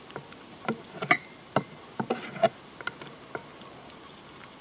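Scattered light clicks and pops, about one or two a second and unevenly spaced, from chicken frying in oil in a steel pot while a knife and stick turn the pieces.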